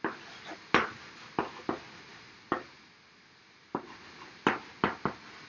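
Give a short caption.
White chalk writing on a chalkboard: a run of short taps and scratchy strokes as letters are written.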